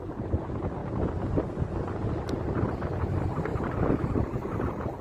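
Rumble of a car driving along a city street, heard from inside the moving car, with wind noise on the phone's microphone.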